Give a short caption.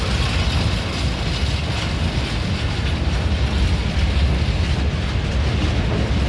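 Freight train of open goods wagons rolling past close by: a steady heavy rumble of wheels on the rails with clattering over the rail joints.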